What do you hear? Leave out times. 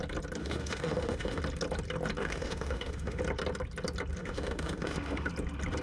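Water draining out of the open end of a cut copper supply pipe.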